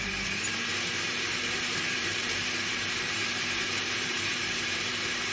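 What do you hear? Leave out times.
Electric countertop blender motor running steadily with a whirring hum.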